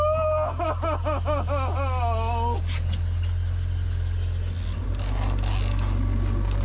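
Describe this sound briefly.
Boat motor running steadily at trolling speed, a constant low hum.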